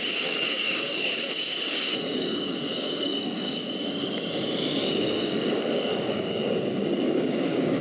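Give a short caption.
Jet fighters' engines running on the ground, a steady high whine over a broad rumble. The sound changes abruptly in level a few times.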